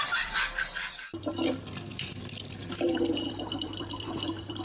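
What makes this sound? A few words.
faucet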